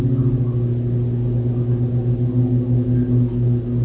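A low, steady droning tone whose loudness wavers in a slow, even pulse, of the kind made by a gong or singing-bowl drone.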